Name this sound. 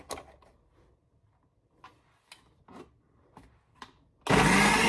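blender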